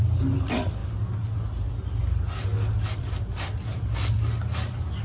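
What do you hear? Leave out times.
Peeled raw young jackfruit being sliced thin against an upright bonti blade: a few short crisp cuts spread out.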